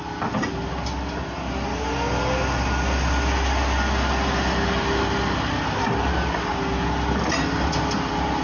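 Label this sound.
excavator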